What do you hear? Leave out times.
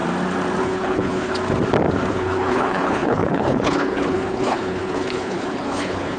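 Small motorboat's engine running at a steady speed.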